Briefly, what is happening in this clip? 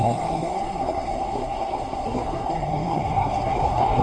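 Scuba breathing through a regulator underwater.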